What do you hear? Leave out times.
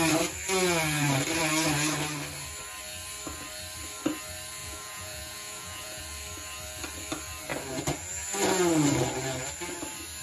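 Small power drills boring holes into a PVC pipe. A cordless drill runs in short bursts, its pitch falling as it slows each time, and a rotary tool with a thin bit also drills into the pipe.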